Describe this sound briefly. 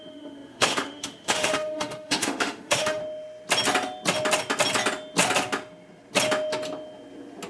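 Williams Fun Fest electromechanical pinball machine in play: rapid clicking and clacking of its score reels, relays and solenoids as points are scored, in quick bursts.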